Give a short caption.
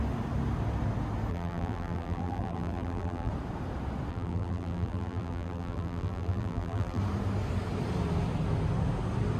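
Steady road traffic noise: cars and taxis driving past on the street.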